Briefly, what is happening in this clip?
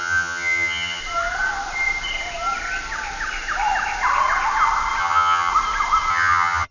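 A chorus of birds calling, many whistled notes overlapping, some rising, some falling, some held steady.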